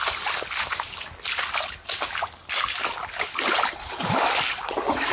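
Footsteps wading through a shallow, stony creek, the water sloshing and splashing with each step, about once a second.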